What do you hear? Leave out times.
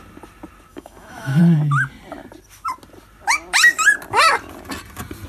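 Young Siberian husky puppies whining and yelping in short, high cries that slide up and down in pitch.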